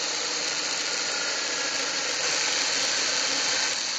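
Drill press running with its bit boring a hole through a small wooden block, a steady motor and cutting noise that grows a little louder midway.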